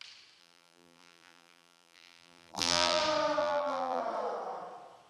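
Kendo exchange: a sharp knock and light clacks of bamboo shinai, then about three seconds in a sudden hit together with a loud kiai shout, held for about two seconds and falling in pitch as it fades.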